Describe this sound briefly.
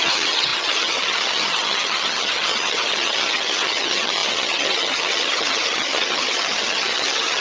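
Water rushing over rocks in a shallow forest stream.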